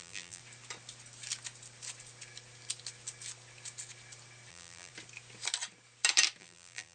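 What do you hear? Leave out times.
Mandarin peel being torn off by hand: a run of faint small crackles and snaps.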